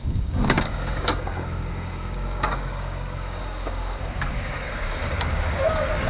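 Steady low rumble of an idling truck, with a few sharp metallic clicks and jingles on top.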